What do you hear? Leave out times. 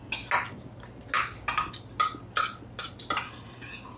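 Metal spoons and chopsticks clinking and scraping against small stainless-steel bowls and dishes while eating: faint, irregular light taps, some with a short metallic ring.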